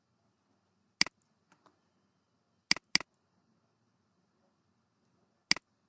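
Computer mouse button clicks: a single click, then a double click a couple of seconds later, then another single click. Each is a short, sharp tick.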